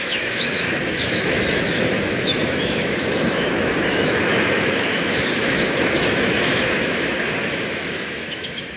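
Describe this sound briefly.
Steady outdoor rushing noise of wind and open water that swells and eases.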